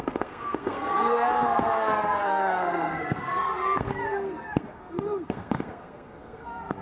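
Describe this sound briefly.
Aerial fireworks going off in a run of bangs and crackles, with many people's voices rising and falling throughout.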